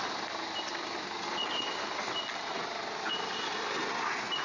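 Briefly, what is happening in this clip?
Ford Ranger ute crawling slowly over a rocky track, engine running and tyres crunching over rock and dirt.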